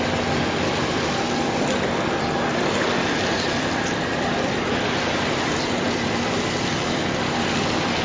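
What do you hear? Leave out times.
Steady low hum of ship engines under an even wash of wind and water noise, with a few faint ticks.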